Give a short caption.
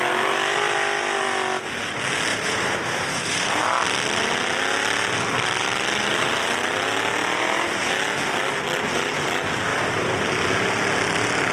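Several demolition derby pickup truck engines revving hard, their pitch climbing and falling again and again as they rev and back off, over a steady wash of crowd noise.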